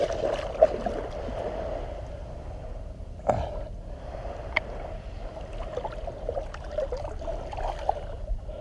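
Shallow seawater sloshing and lapping steadily, with small scattered splashes and one sharper knock about three and a half seconds in.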